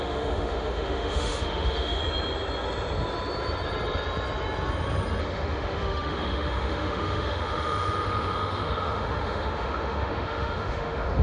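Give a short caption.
Freight train of empty flat wagons rolling past behind a diesel locomotive: a steady rolling rumble with thin wheel squeals that slowly rise in pitch.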